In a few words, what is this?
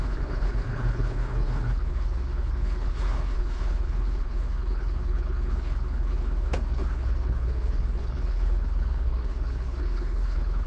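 tractor engine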